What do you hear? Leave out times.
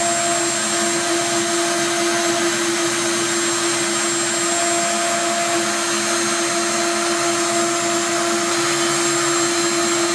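CNC router spindle running at a steady whine as a fine tapered cutter mills a relief into a plastic rain pipe on a rotary fourth axis, with a hiss of cutting throughout.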